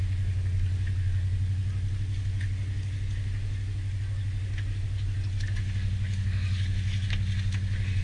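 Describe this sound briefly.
Ford F-150 pickup's engine running steadily at low speed under light throttle, heard from inside the cab, with scattered light clicks and rattles over it.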